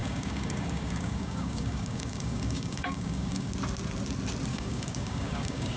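Rice and spices sizzling on a large flat metal street-food griddle (tawa), with scattered light clicks and one sharper click about two and a half seconds in.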